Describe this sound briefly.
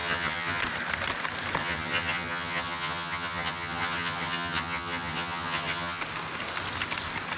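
HO scale model trains running on KATO Unitrack.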